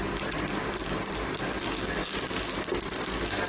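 Coriander seeds and curry leaves frying in a little oil in a nonstick pan over low heat: a faint sizzle with scattered small crackles and ticks, a couple of them sharper in the middle.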